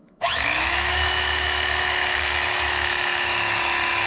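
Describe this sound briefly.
Mister Twister Electric Fisherman corded electric fillet knife running in three spells as it slices a trout fillet off along the backbone.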